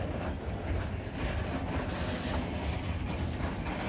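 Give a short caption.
Long freight train of open-top wagons rolling past.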